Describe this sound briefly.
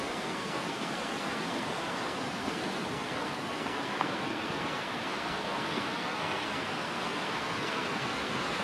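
Steady rushing of a fast, turbulent whitewater river.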